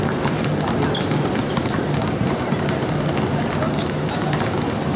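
Outdoor ambience of an amateur football pitch: a steady rushing noise with scattered faint clicks and knocks.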